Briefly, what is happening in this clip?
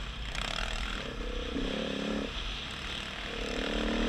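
A KTM 500 EXC dirt bike's single-cylinder four-stroke engine running under way on a gravel track.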